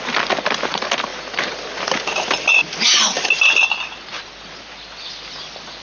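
Footsteps of several people walking on a dirt yard, then, about two and a half to three and a half seconds in, a clatter and a few ringing clinks of glass bottles in crates being handled. After that only quiet outdoor ambience.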